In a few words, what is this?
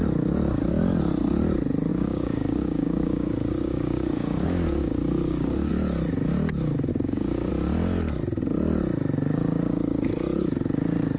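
motorcycle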